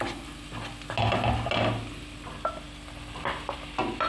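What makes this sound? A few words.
frying pan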